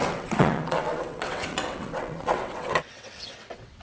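Hands handling a plastic toy RC truck and fitting its body shell back onto the chassis: a run of plastic clicks and knocks on a tabletop. The handling sounds cut off abruptly about three seconds in, giving way to faint outdoor quiet.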